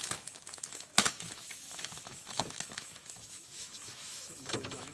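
Matte vinyl wrap film being stretched by hand and worked down with a squeegee on a car hood: scattered crackles and clicks from the film, with one sharp snap about a second in.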